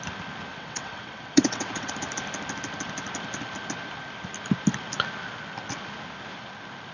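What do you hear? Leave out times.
Computer keyboard keystrokes: a few scattered key taps.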